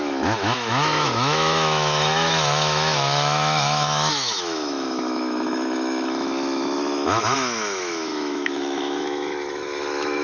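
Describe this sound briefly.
Two-stroke chainsaw cutting through a felled tree trunk.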